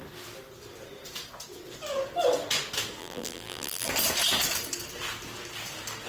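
Bernese mountain dog puppies at play: a short whine about two and a half seconds in, then a noisy scuffling clatter a little past the middle, with light clicks of paws on the tiled floor.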